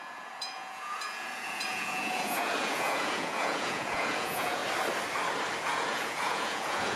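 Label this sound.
level crossing bell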